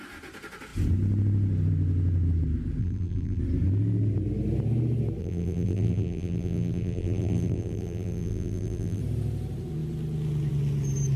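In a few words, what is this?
truck engine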